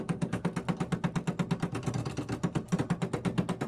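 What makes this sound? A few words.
wood lathe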